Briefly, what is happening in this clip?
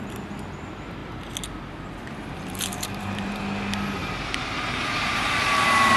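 A road vehicle passing by.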